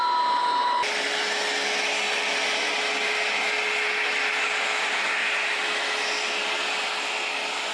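Vacuum cleaner running steadily, sucking up milling chips through a hose nozzle from a freshly milled pocket, with a steady hum under a loud rushing noise. It takes over abruptly about half a second in from the CNC router's machine whine.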